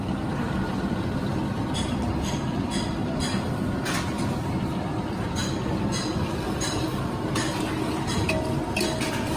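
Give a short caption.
Steady road-traffic noise around a street food stall.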